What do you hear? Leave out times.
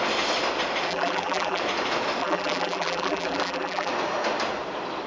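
New York subway train passing on an elevated steel structure: a rumble and clatter of wheels over rail joints.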